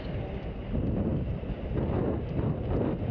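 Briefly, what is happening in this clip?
Wind noise rumbling over the microphone of a camera on a moving bicycle, with street traffic mixed in and a few light knocks.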